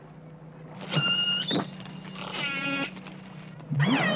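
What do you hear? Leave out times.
Killer whale calls.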